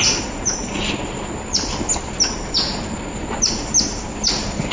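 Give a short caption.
Otters chirping.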